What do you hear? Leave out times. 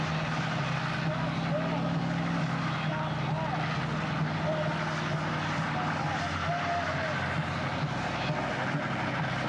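Car engine held at high, steady revs during a burnout, the rear tyres spinning against the pavement and smoking.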